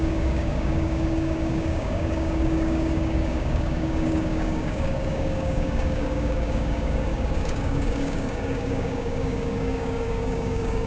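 LiAZ 5292 city bus heard from inside the passenger cabin while under way: a steady low engine and road rumble, with a whining tone that sinks slowly in pitch through the second half.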